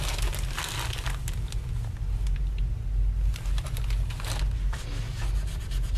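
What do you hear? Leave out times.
A copper printing plate being rubbed by hand with an abrasive to clean the surface and take out imperfections.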